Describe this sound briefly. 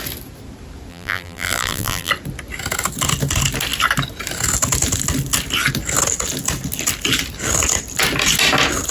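A knife cutting through bars of dry soap.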